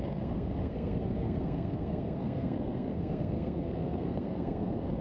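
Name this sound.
wind noise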